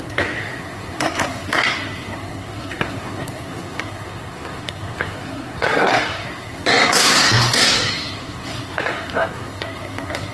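Metal hand tools clinking and knocking as wrenches are handled and fitted onto the steering damper's mounting bolts. The sound comes as scattered clicks, with a louder, longer clatter about seven seconds in.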